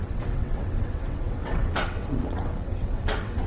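Four or five faint, sharp clicks at irregular intervals from a laptop's keys and touchpad as web pages are clicked through, over a steady low room hum.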